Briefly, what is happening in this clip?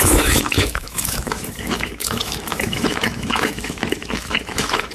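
Close-miked eating: a person biting and chewing braised pork back ribs coated in kimchi-stew sauce, with many small wet clicks from the mouth and the sticky meat.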